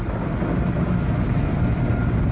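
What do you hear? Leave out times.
Automatic tunnel car wash heard from inside the car: a steady rumble of brushes and water spray working over the body, growing louder.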